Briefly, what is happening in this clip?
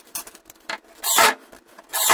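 Cordless drill run in short repeated bursts, stopping and starting, as it bores pilot holes and drives screws into a wooden block.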